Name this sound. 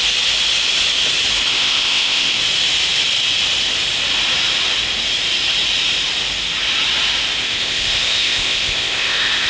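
steam locomotive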